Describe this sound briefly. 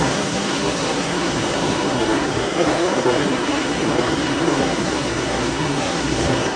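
Electric pressure washer running steadily: a constant motor-and-pump hum with a hiss of water spray over it.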